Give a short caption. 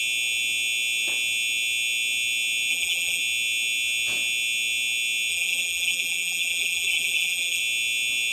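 Simplex fire alarm horn-strobe sounding a continuous, steady, high-pitched alarm tone without pulsing.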